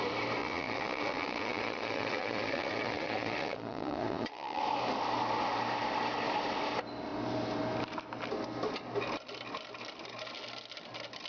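Soda fountain drink dispenser running as a cup is filled, a steady mechanical hum with a busy clatter in the second half.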